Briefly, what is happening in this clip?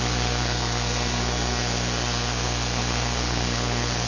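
Steady electrical hiss with a low mains hum and a thin high whine: background noise of the recording setup, with no other sound.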